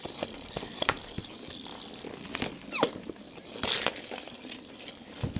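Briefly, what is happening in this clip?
A battery-powered Weasel Ball, a motorized plastic ball dragging a furry tail, rolling about on a concrete floor, with scattered clicks and knocks as it bumps into other toy balls and objects.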